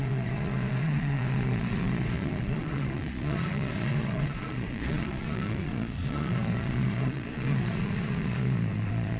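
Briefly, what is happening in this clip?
Sea-Doo Spark Trixx jet ski's three-cylinder engine running hard under a rush of wind and spray.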